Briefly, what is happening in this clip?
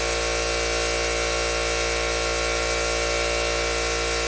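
Harbor Freight McGraw 8-gallon, 1.5 HP oil-free air compressor running steadily under load, its pump building tank pressure toward its 150 PSI cut-out.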